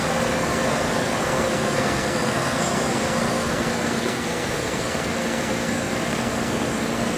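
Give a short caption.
Panko bread crumb production machinery running steadily: a continuous mechanical drone of motors and fans, with a few held tones over the noise.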